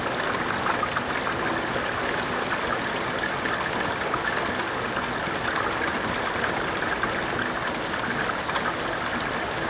Soundscapes > Nature
Rain falling combined with water running on the ground, steady outdoor ambience.
ambience, outdoor, rain, running, storm, water, weather, wet